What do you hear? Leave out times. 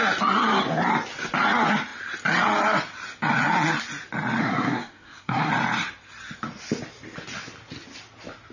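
A dog growling in repeated bursts while tugging at a rope toy: play growling in a game of tug-of-war.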